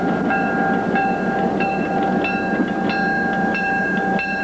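Diesel switcher locomotive's bell ringing steadily, about one clang every two-thirds of a second, its tone hanging on between strikes, over a steady rumble.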